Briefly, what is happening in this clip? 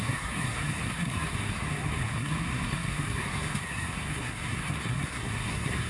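Honda Forza 125 scooter on the move, its single-cylinder engine running steadily under heavy wind buffeting on the camera's microphone. The sound holds at an even level throughout.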